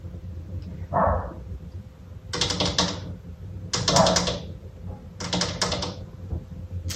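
A puppy's claws clicking and scrabbling on a hard plastic climbing board, in about four short runs of rapid clicks.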